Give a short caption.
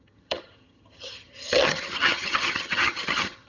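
Dice clicking singly onto a wooden floor a few times.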